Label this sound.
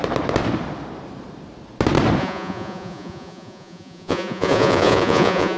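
fireworks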